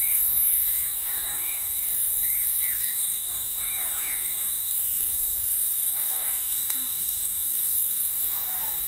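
Birds chirping outdoors: a rapid run of short, arched chirps through the first half, then fainter, scattered calls. A steady high hiss runs underneath, with a brief low rumble of wind on the microphone near the start.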